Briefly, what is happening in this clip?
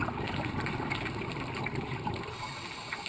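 Muffled underwater noise heard through a camera housing.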